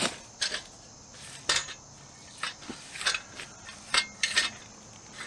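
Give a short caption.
Steady high chorus of crickets.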